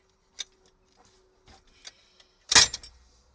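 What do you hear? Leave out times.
Metal hydraulic jack being handled and knocked about: scattered light clicks.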